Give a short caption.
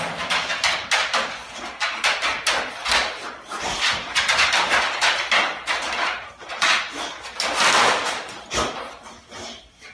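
Wire dog crate rattling and clanking, with its floor pan scraping, as a large dog inside paws and pushes at it, working the pan out from under the crate.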